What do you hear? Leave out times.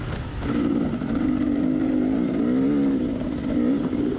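Off-road dirt bike engine heard up close from an action camera, revving up and down with constant throttle changes as it is ridden through a trail. It eases off briefly several times.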